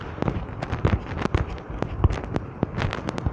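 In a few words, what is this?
crackling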